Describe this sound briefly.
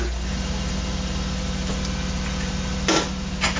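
Large aluminium stockpot steaming on its burner: a steady rushing, water-like noise over a constant low hum.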